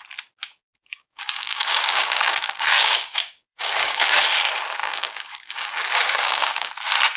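Clear slime being pressed and kneaded into a bowl of small plastic beads, the beads crunching and crackling against one another. A few faint clicks come first, then the crunching starts about one and a half seconds in and goes on in several bursts with short pauses.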